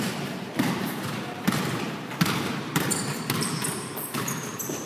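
A basketball bouncing and hitting the gym floor, a few separate thuds about a second apart, with short high squeaks of sneakers on the court in between.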